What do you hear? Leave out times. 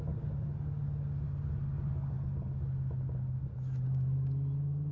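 Cabin noise of a 2012 Camaro SS's V8 cruising at highway speed: a steady low engine and road drone.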